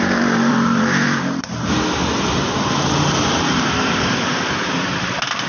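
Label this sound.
car engine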